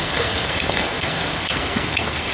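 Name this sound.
chewing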